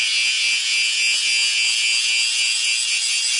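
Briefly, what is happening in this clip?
Handheld angle grinder grinding a steel machete blade, its pitch and loudness wavering and dipping as the disc is worked on and off the metal.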